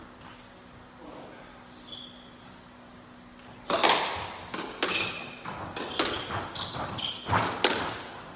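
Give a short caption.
Squash ball being struck by rackets and smacking off the court walls in two bursts of play, with sneakers squeaking on the wooden floor, echoing in the enclosed court. Quieter stretches between the bursts hold footsteps and a steady low ventilation-like hum.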